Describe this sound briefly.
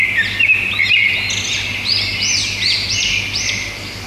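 Small birds chirping throughout, with four louder bursts of rapid trilled calls, over a low steady hum.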